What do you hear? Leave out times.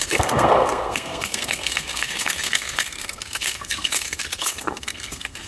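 Original Habsburg flintlock rifle being loaded: metal clicks and knocks from the ramrod and lock, with a quick run of rapid clicks as the rod drives the ball down the barrel.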